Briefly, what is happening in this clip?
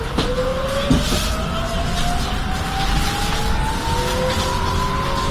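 City bus pulling away from a stop: a whine rises steadily in pitch as the bus gathers speed, over the low rumble of the ride.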